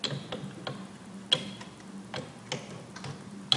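Irregular light metallic clicks and knocks as a turbocharger cartridge is seated and clamped into a metal balancing cradle, with one sharper knock near the end.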